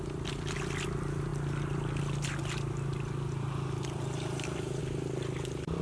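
A steady low motor drone, with light splashes and clicks from feet wading through shallow muddy water. The drone shifts abruptly near the end.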